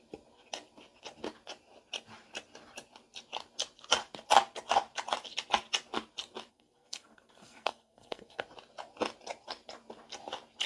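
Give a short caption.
Close-miked eating of crispy fried pig tail: sharp crunching bites and chewing, a dense run of crackly crunches.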